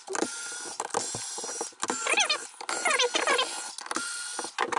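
A cordless electric screwdriver whining in several short stop-start runs as it backs screws out of a plastic battery case, with high squeaks from the screws turning in the plastic in the middle.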